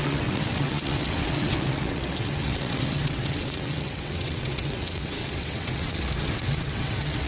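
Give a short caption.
Stick-welding arc from a Boss Arc 220 inverter welder burning a 4 mm rod: a steady crackling sizzle, which the welder finds a little weak for a 4 mm rod.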